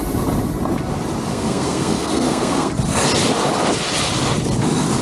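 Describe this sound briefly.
Snowboard edges scraping and hissing over groomed snow as the rider carves.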